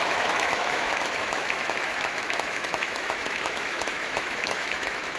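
Large arena crowd applauding, a dense wash of clapping with sharp individual claps standing out close by.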